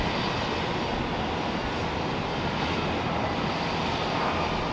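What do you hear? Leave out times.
Boeing 737-800 airliner's CFM56 jet engines running steadily as it rolls out and slows after landing: an even rushing noise with a faint whine.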